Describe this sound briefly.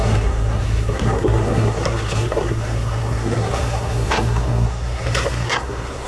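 Kayak paddle working through shallow, riffling river water.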